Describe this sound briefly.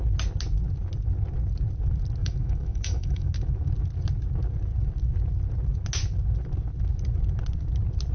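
Fire burning in a fireplace: a steady low rumble with frequent, irregular sharp crackles and pops.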